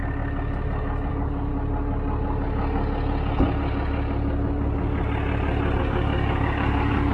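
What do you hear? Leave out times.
12-valve 5.9 Cummins inline-six diesel idling steadily, with a little bark to it, after years parked.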